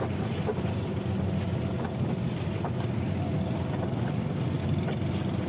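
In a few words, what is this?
boat engine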